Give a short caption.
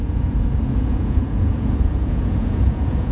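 Maserati 3500 GTi's fuel-injected straight-six engine pulling steadily at road speed, heard from inside the cabin as a dense low rumble mixed with road and wind noise.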